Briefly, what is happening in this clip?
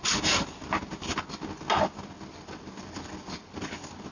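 Clothes on hangers being hung back on a wardrobe rail: short fabric rustles with the clicks and scrapes of hangers.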